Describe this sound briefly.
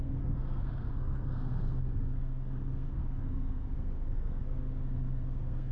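Steady road and engine noise of a moving car, heard from inside the cabin, with a low hum.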